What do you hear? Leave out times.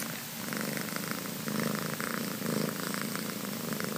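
Kitten purring, faint and close, swelling and fading in a slow rhythm.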